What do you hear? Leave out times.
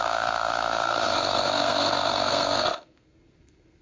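AstroAI cordless tire inflator's compressor running steadily as it pumps a trailer tire from about 38 toward 50 PSI on its 20 V battery, which is down to one bar.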